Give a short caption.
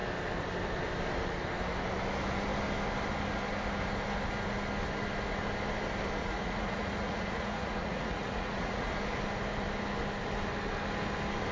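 Electric motor and propeller of an FPV RC plane, a Dynam Hawk Sky, running steadily in flight with wind rushing over the airframe, picked up by the onboard camera.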